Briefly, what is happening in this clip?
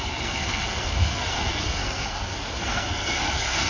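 Steady seaside ambience: an even rush of water and wind, with a low, unsteady rumble of wind on the microphone.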